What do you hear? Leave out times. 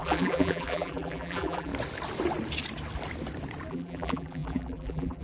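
Wading strides through shallow seawater.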